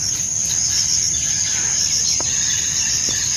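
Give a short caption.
Steady high-pitched chorus of insects, a continuous trill with a pulsing beat.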